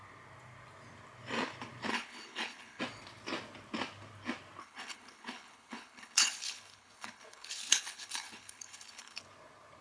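Close-up chewing of a crunchy spiced cornflake snack mix, about two crunches a second for several seconds. This is followed by a metal spoon clinking and scraping against a ceramic bowl twice as the next spoonful of flakes is scooped.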